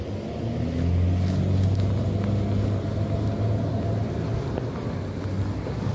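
A low, steady engine drone that grows louder about a second in and then holds.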